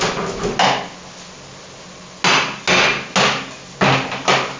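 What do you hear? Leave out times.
Kitchen worktop clatter: a few small knocks.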